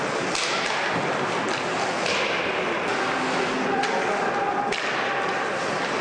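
Ice hockey play in a rink arena: skates scraping the ice, with a few sharp knocks of sticks and puck against the ice and boards over a steady hall echo.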